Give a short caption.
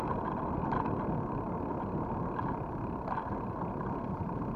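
Wind rushing over the camera microphone and tyre noise from a mountain bike riding over wet pavement, swelling and easing with speed, with scattered small clicks and rattles from the bike.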